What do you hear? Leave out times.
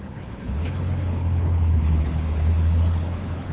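Road traffic running steadily.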